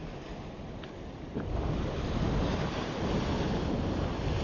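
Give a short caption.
Sea waves washing and breaking against a rock breakwater, with wind buffeting the microphone.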